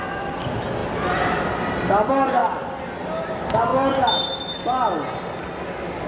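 Indoor basketball game in a gymnasium: a ball bouncing on the hardwood court amid players' shouts, with a brief high steady whistle tone a little after four seconds in.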